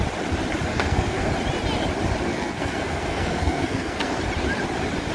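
Wind buffeting the microphone in an uneven low rumble, over the steady wash of breaking surf.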